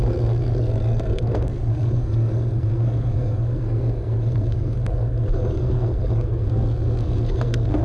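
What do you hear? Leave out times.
Wind buffeting a handlebar-mounted action camera, with tyre and road rumble from a gravel bike rolling on pavement: a loud, steady low rush, with a few sudden shifts in the hiss.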